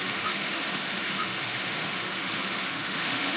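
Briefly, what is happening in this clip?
Farm tractor engine running steadily as it works a hayfield, heard at a distance under a steady hiss.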